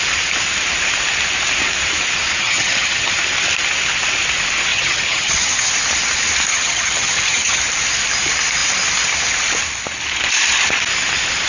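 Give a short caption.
Prawns simmering in broth in a wok: a faint, steady bubbling hiss with small pops.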